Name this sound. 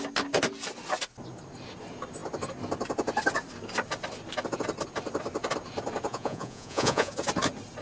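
hardware handling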